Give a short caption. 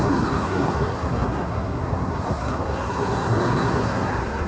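Small surf breaking and washing up the beach, with wind buffeting the microphone.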